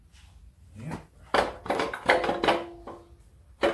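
Metal air-conditioning compressor knocking and scraping against the engine's front mounting as it is offered up into place: a cluster of sharp clunks with brief metallic ringing from about one and a half seconds in, and one more knock near the end.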